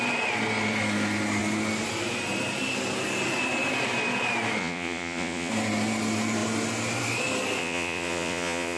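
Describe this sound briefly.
Shark upright vacuum cleaner running over carpet.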